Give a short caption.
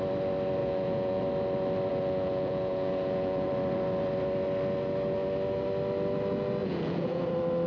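Motorcycle engine running steadily on the road, heard from on board over a constant rush of noise.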